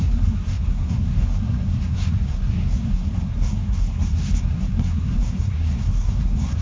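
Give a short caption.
Pencil scratching on sketchbook paper in many quick, short strokes as a scene is sketched, over a steady low hum.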